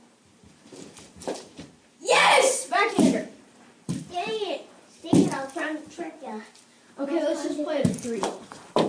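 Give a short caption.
Children's voices.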